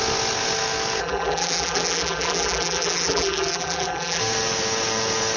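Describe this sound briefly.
Motorcycle engine held at high revs during a rear-tyre burnout.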